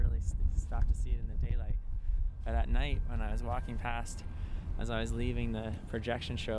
East Village, Calgary, AB, Canada - King Eddy, Rooming House
This is my Village
Tomas Jonsson
13 April 2012, ~17:00